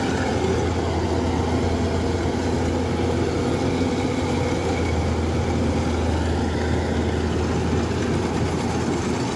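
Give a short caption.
Kubota DC-105X tracked combine harvester's diesel engine running steadily under load, its cutting and threshing gear working as it crawls through deep mud.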